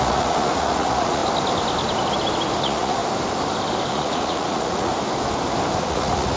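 Outdoor ambience: a steady drone with a bird chirping a few times between about one and two and a half seconds in.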